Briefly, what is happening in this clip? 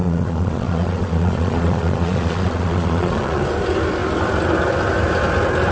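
Electric roller mill running steadily as it grinds rice into flour for rice cakes: an even, dense machine noise with a low hum underneath.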